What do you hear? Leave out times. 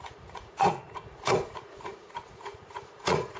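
1954 Junghans Trivox mechanical alarm clock ticking quickly and steadily.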